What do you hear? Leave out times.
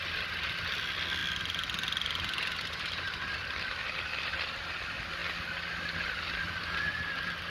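Scooter engines running steadily at cruising speed, heard from a moving scooter in a group ride.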